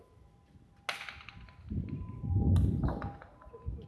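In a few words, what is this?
ball impact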